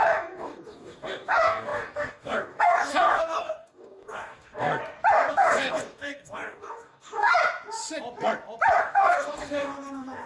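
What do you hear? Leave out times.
A Belgian Malinois barking repeatedly in quick runs of short barks, on the bark command it is being trained to obey.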